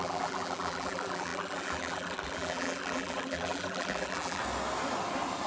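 Handheld blowtorch burning with a steady, loud rushing hiss, its flame turned up high, as it is passed over wet acrylic paint.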